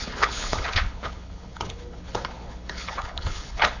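Paper rustling in short, irregular bursts as pages of a book are turned by hand, over a faint low hum.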